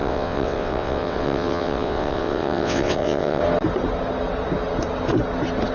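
Hands working under a car's dashboard: a few sharp clicks and knocks of plastic trim and fittings being handled, the loudest a knock near the end, over a steady low hum.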